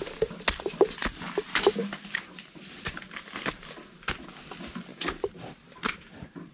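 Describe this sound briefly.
Footsteps on a dirt path and concrete steps strewn with dry leaves: irregular crunches and scuffs.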